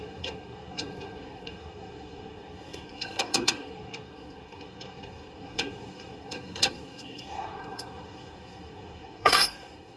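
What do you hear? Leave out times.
Metal hand tools and brake parts clinking and clanking now and then during bus brake-shoe work.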